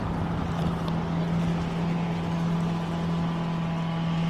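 Boomboat engine running under power with a steady low drone as the little log-boom boat pushes through the water.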